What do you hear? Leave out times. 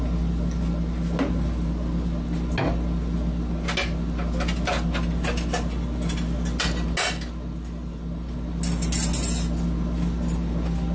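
Wooden spatula stirring stir-fried seaweed stems in a nonstick frying pan, with irregular knocks and scrapes against the pan over a steady low hum.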